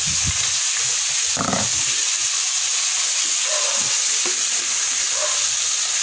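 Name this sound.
frying food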